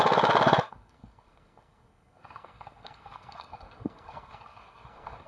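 Airsoft rifle firing one full-auto burst of about a second, a rapid, even rattle of shots. Softer rustling and scuffing of movement follows.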